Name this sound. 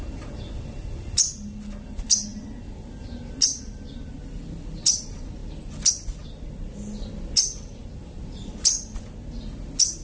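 songbird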